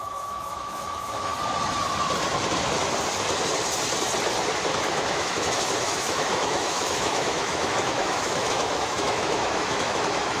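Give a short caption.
Express passenger train hauled by a WAP-4 electric locomotive passing close at speed: steady wheel-on-rail noise from its coaches.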